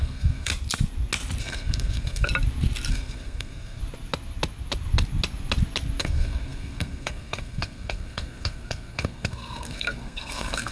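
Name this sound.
hatchet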